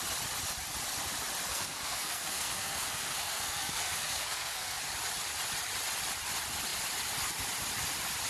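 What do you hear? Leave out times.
Water rushing steadily down a reservoir overflow spillway lined with concrete blocks, with wind buffeting the microphone underneath.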